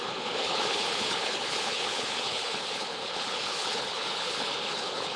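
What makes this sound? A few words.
firework fountain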